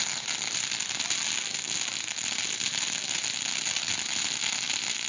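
Ground fountain firework spraying sparks, giving a steady high hiss with dense fine crackling throughout.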